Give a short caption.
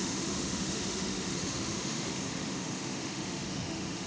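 Class 43 HST diesel train departing.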